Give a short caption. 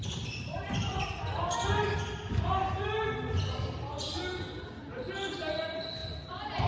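A basketball game in a large sports hall: the ball bouncing on the wooden court and shoes on the floor, with players and spectators calling out almost all the way through.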